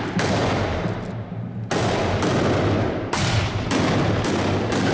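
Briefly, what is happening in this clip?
Black-powder muskets fired one after another in a ragged salvo: about eight loud shots at uneven intervals, each with a long echoing tail.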